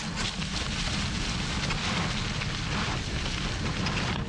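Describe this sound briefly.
Kona Hei Hei mountain bike's tyres rolling over dry fallen leaves and dirt trail, with a steady crackle of leaves throughout. Wind rumbles steadily on the action camera's microphone underneath.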